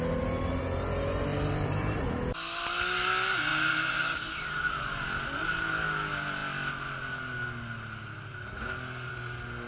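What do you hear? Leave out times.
Race car engine heard from inside the cabin.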